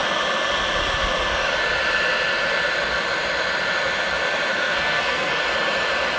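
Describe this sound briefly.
Electric heat gun running steadily, an even rush of blown air with a thin high whine, as it shrinks heat-shrink crimp terminals tight onto a power cable's wires.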